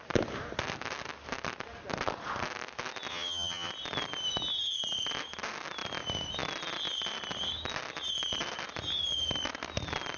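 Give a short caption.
Consumer aerial fireworks barrage firing: rapid launch thumps, bursting pops and crackle.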